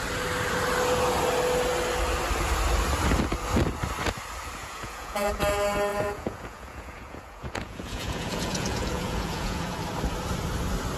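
Pair of Hadley H02001B air horns on a Mack CXU613 tractor blowing one short blast of about a second, over steady highway road noise.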